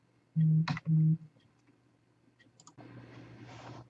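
Computer mouse clicks as the lecture slide is advanced: one at the start and a sharper one about a second in. A short two-part steady hum from the lecturer's voice surrounds the second click, and a soft breath-like hiss comes near the end.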